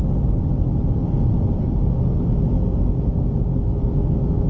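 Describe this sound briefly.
Steady cabin noise inside an Airbus A319 on approach: a loud, even rumble of the engines and airflow, with a few steady hums riding on it.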